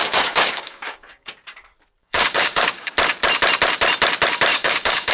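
A 9mm AR-style pistol fired in rapid semi-automatic strings, about five shots a second. One string ends about half a second in, and a second string starts about two seconds in and stops just before the end. The second string ends in a malfunction: the bolt does not lock open on the last round.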